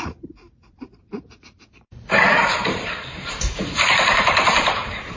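A dog growling in a rough, rapid rasp, loud from about one and a half seconds in, in two long stretches. Before that, a few faint soft ticks.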